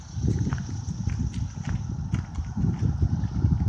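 Wind buffeting a phone's microphone as an uneven low rumble, with footsteps on gravel as the person holding it walks.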